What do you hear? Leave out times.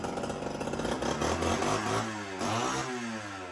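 Gas chainsaw running with its chain removed, revved up and down over and over.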